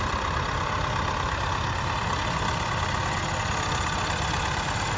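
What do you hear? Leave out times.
New Holland 7740 tractor's diesel engine running steadily at low revs as the tractor moves slowly.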